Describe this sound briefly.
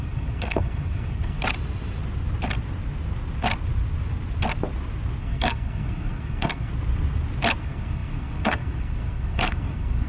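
Wall clock ticking steadily over a low, steady drone.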